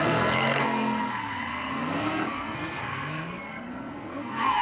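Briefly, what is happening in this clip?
A car drifting in circles: its tires squeal in long, wavering screeches while the engine revs up and down again and again.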